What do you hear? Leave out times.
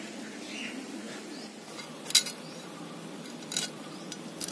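Small fish being scaled and cut against the iron blade of a boti.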